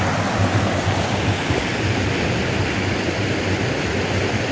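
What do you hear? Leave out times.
Water of a rocky stream running steadily over stones and small cascades into pools.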